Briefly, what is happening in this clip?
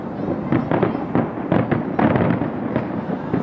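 A dense barrage of fireworks from a skyscraper-mounted show.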